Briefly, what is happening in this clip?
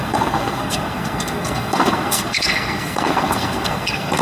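Tennis rally on a hard court.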